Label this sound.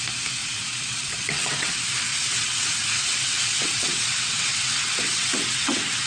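frying pan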